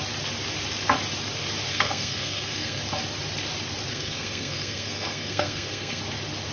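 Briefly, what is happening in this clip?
Onion and tomato masala with boiled eggs frying in a granite-coated nonstick pan, a steady sizzle throughout. A flat spatula stirs it, scraping and knocking against the pan.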